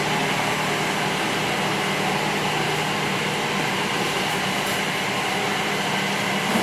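Steady background room noise: a constant even hiss with a low hum underneath, unchanging throughout.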